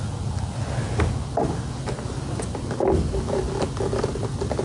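Clicks and knocks of PVC pipe fittings being handled and pressed together. The loudest knock comes about three seconds in and is followed by a faint hollow ring.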